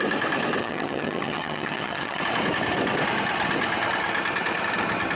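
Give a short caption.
Two-wheel walking tractor's single-cylinder diesel engine running with a steady knocking chug.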